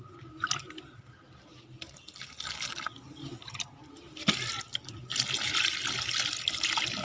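Water poured from a plastic mug, splashing and trickling onto dry soil around a sapling. It is faint and patchy at first and grows into a steady pour in the second half, with a sharp knock a little before it.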